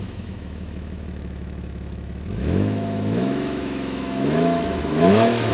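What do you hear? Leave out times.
Alfa Romeo 156's 2.5 V6 Busso engine through a Novitec exhaust, idling steadily.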